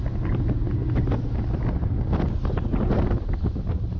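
Wind buffeting the microphone of a bass boat running at speed, over the steady low drone of its outboard motor.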